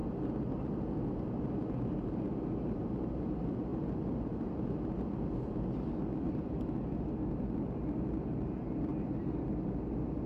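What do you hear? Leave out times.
Steady, unbroken low engine drone of a moving vehicle.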